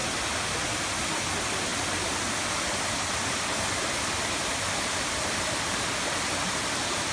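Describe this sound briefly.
Waterfalls pouring over rock ledges into pools: a steady rush of falling water.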